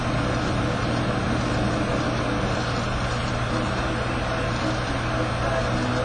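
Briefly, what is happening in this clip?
A steady low droning hum with a hiss over it and a few faint held tones, with no distinct events, coming from the television's soundtrack.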